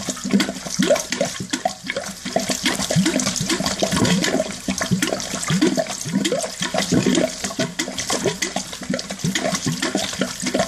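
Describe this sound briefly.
Sludge-laden water from a heating-circuit desludging hose gushing and splashing into a toilet bowl.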